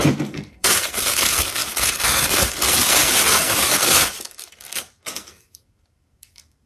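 Thin plastic wrapping crinkling and rustling as an action figure is pulled out of its box and unwrapped, stopping about three and a half seconds in; a few light clicks follow.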